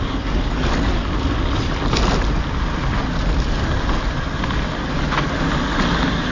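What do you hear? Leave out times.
Wind buffeting the microphone of a fast-moving action camera on a dirt trail: a steady rush with a deep rumble. A few short sharp knocks come through it here and there.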